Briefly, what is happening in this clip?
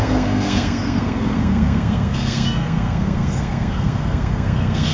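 Black drongo calling.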